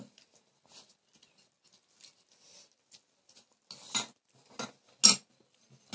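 Close-up eating sounds: irregular chewing and mouth clicks, with a few louder sharp clicks from about three and a half seconds in.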